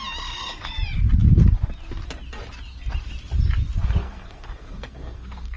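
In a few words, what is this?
rooster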